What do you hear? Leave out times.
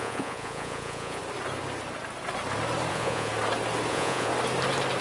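Off-road 4x4 vehicle's engine running while driving, its pitch stepping up and down with the throttle, over a steady haze of tyre and rattle noise.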